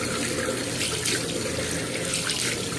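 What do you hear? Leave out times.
Water running from a tap into a sink, with irregular splashes as hands scoop water onto the face to rinse off foaming facial cleanser.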